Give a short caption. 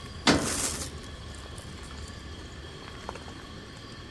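Handling sounds at a camp stove: two light knocks.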